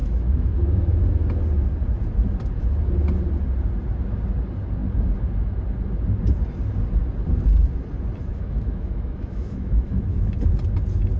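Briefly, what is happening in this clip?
Road and engine noise inside the cabin of a moving car.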